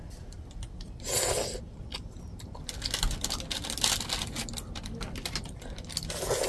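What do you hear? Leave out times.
Quick, irregular small clicks and taps from chopsticks and a plastic hair clip being handled.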